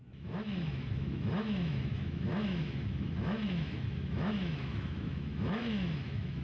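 Racing motorcycle engine revved in short throttle blips about once a second over a steady idle; each blip jumps up in pitch and falls back.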